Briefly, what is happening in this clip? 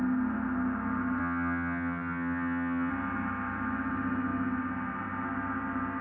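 Large gong played continuously with mallets, a steady wash of many overlapping ringing tones with no distinct separate strikes.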